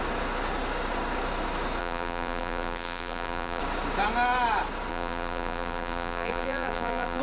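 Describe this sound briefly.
Pindad Anoa armoured personnel carrier's diesel engine idling steadily, a low even hum.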